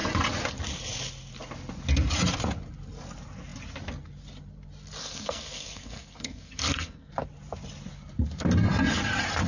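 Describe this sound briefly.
Shovels scraping and knocking across the metal bed of a pickup truck as animal manure is shoveled off it onto a field, in many irregular strokes.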